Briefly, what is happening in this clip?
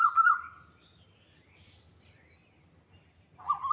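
Male Asian koel (koyal) calling: six loud calls, each rising in pitch, coming closer and closer together.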